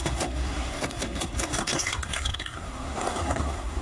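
Small coloured light bulbs with metal screw bases being crushed under a slowly rolling car tyre: a quick run of sharp cracks and clinks over the low rumble of the car, dying away after about two and a half seconds.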